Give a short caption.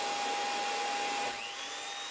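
Hoover WindTunnel upright vacuum cleaner switched on: a couple of light clicks.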